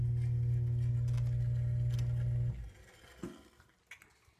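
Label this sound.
electric motor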